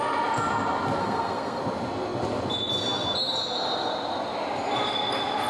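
Rubber-soled basketball sneakers squeaking on a hardwood gym floor: several short, high squeaks, the longest about a second long near the middle, over a din of voices in a large echoing sports hall.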